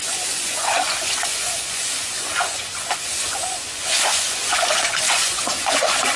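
Rice stalks rustling and shallow paddy water sloshing as someone pushes through a flooded rice field, a string of short rustles and splashes that grows louder and busier from about four seconds in.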